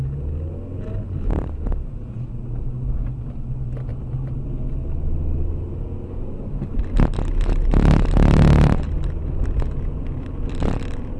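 A car's engine and road noise heard from a dash cam while driving: a steady low rumble, with a loud rushing surge lasting about two seconds two-thirds of the way through and a shorter one near the end.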